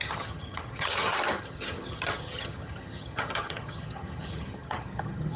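Light clicks and taps of multimeter test probes, a reed switch and small parts being handled on a tabletop: a cluster about half a second in and a sharper single click near the end.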